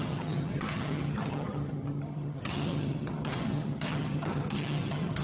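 Volleyballs struck by hands and bouncing on the court floor during a warm-up: many irregular sharp slaps and thuds, overlapping from several players at once, ringing in a large sports hall.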